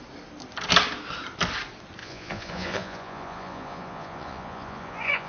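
A few sharp clunks and knocks of a door being opened a crack. About five seconds in comes a short meow from a domestic cat.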